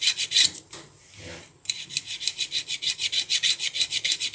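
Hand file rasping quickly back and forth over the steel cutting edge of a Knipex side cutter's jaw, about seven short strokes a second. The strokes stop for about a second near the start, then carry on at the same pace.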